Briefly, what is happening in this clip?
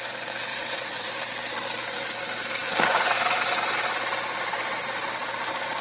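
Skateboard wheel spinning freely on its ball bearings, a steady whirring rattle with a fine hiss.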